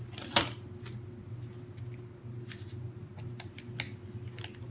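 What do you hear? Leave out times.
Hand-cranked apple peeler-corer at work: scattered metal clicks and knocks as an apple is mounted and the crank is turned.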